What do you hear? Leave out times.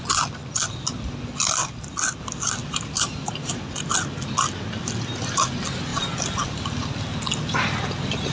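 A person chewing crunchy pork cracklings close to a clip-on microphone.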